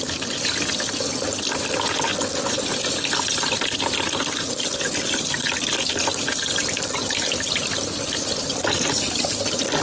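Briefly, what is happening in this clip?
Tap water running into a stainless steel kitchen sink and splashing over hands and fish being rinsed; it starts abruptly and runs on unevenly as the hands move under the stream.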